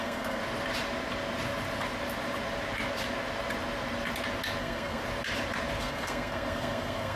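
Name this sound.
clicks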